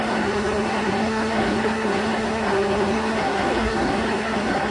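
Creality Ender 3 V3 KE 3D printer running its automatic self-calibration, a quiet steady mechanical hum with one constant low tone. The printer runs very quietly.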